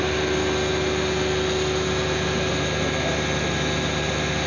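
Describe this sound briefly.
Panasonic inverter split AC outdoor unit running.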